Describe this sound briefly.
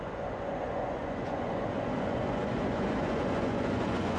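Class 37 diesel locomotive's English Electric V12 engine, double-headed with a Class 33 whose Sulzer engine is largely drowned out, approaching and passing under power with a train of coaches rolling past on the rails.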